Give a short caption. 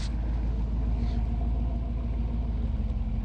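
Jeep engine running steadily under load as it drives through deep mud and water, with mud tires splashing and spraying water.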